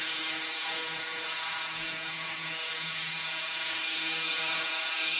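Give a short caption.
Rebuilt Haunstrup coil tattoo machine set up as a liner.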